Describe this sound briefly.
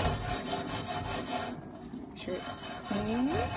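A wire grill brush scraping back and forth over hot grill grates in quick repeated strokes.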